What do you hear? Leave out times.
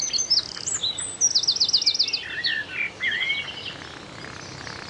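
Birdsong: several birds chirping and whistling.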